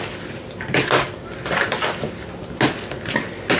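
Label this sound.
spoon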